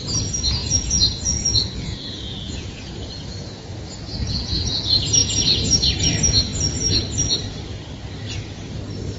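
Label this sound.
bird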